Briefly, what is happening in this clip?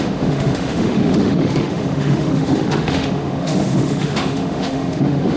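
Inside a KiHa 54 diesel railcar under way: a steady diesel engine drone with the wheels clicking over rail joints.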